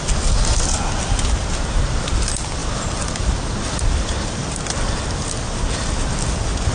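A handmade knife working a small wooden stick: faint scraping with several sharp clicks and snaps. The loudest snap comes a little under two and a half seconds in and a smaller one about a second later, over a low fluctuating rumble.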